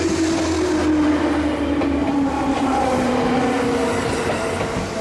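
Seibu Tamagawa Line electric commuter train passing close by at a level crossing: a loud rumble of wheels on the rails with some clatter over joints, and a motor whine that glides steadily down in pitch. The crossing's warning bell rings underneath.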